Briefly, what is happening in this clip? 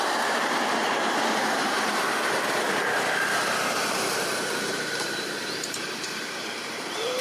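Outdoor traffic noise.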